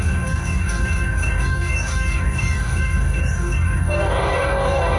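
Diesel freight locomotive's air horn sounding a long, steady chord that starts about three and a half seconds in. A low rumble and faint steady ringing tones run underneath.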